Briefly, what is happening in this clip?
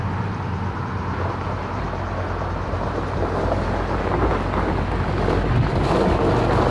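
Jeep Wrangler driving up a gravel driveway and stopping, its engine running and its tyres crunching on the gravel, louder as it approaches and dying down as it halts.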